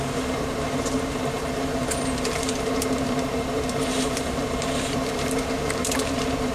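A steady low hum made of several tones, with a few faint scattered clicks.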